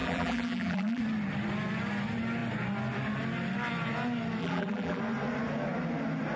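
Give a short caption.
Several speedway race cars lapping a dirt oval together, their engines overlapping in a steady, loud drone whose pitch rises and falls as they go through the turns and down the straights.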